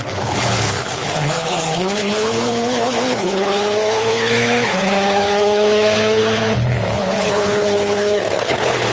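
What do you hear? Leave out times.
Rally car engines at full throttle, revving up and down again and again through quick gear changes, with tyres squealing at times.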